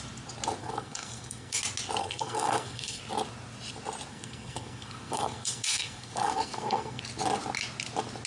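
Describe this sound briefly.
Irregular small clicks, taps and rustles of a plastic garage door remote and its soldered wires being handled, as the remote's case is fitted back together.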